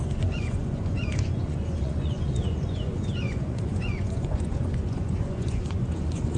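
Kittens crunching dry kibble from a plate, a scatter of small sharp clicks, over a steady low rumble. A bird chirps about six times, short falling notes, between about a half and four seconds in.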